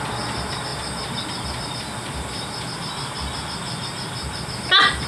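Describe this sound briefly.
Crickets trilling steadily.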